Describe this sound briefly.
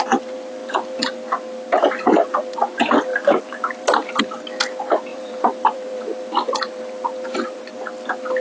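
Small waves lapping against a fishing boat's hull, heard as irregular light ticks, drips and splashes over a faint steady hum.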